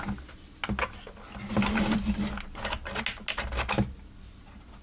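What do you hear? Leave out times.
Wooden parts of an Esc Welt Space Box, a laser-cut plywood puzzle box, clicking, tapping and scraping as they are handled, with pins and sliders being pulled and pushed: a run of light, irregular clicks and knocks.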